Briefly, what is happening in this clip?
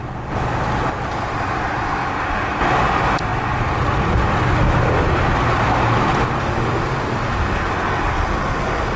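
Steady outdoor ambience of distant road traffic, a low hum with a general haze of city noise.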